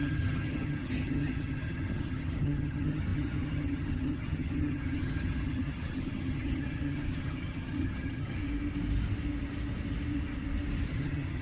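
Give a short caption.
Tank wagons of a freight train rolling past close by: a steady rumble of wheels on the rails, with a steady humming tone running under it.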